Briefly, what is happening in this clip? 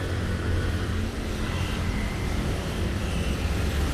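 City street traffic: a steady low rumble of passing cars and scooters.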